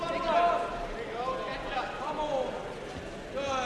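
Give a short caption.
Raised voices in the background of a gymnasium, fainter than close commentary, calling out in short phrases throughout.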